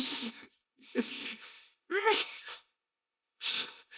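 A man laughing in short, breathy bursts, four or five in a row. The first is the loudest, and one slides down in pitch.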